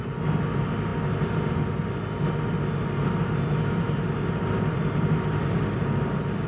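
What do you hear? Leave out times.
Excavator's diesel engine running steadily under load as the bucket pushes a vibratory roller uphill, heard from the operator's cab.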